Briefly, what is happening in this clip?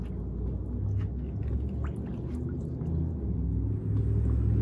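Green silicone-tipped spatula and tongs stirring and moving meat in a large aluminium pan of chile broth: soft liquid squishing and sloshing with small scattered clicks.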